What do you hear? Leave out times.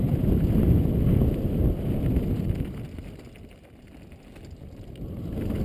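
Wind rumble on a helmet-mounted camera and knobby mountain-bike tyres on dirt and gravel during a fast downhill descent, swelling and easing with speed.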